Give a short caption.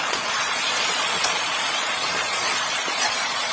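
Onion and tomato masala sizzling in hot oil in a steel kadhai.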